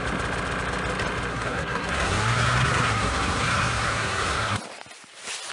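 Polaris Titan snowmobile engine running as the sled drives over snow, swelling louder about two seconds in. The engine sound cuts off suddenly about four and a half seconds in, leaving faint clicks and rustles.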